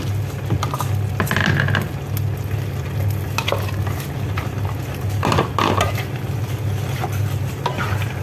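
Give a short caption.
A spatula stirring and turning fern shoots into coconut-milk gravy in a pot, with soft scraping and a few sharp knocks of the utensil against the pot.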